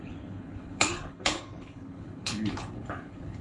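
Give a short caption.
Sharp metallic clicks and clanks of a torque wrench, extension and socket being worked on an engine block's main cap bolts.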